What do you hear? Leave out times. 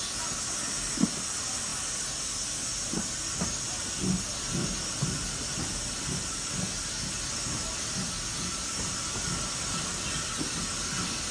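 A steam-hauled train on the move, heard from the carriage window: the locomotive's steam hiss over irregular low knocks from the wheels on the track.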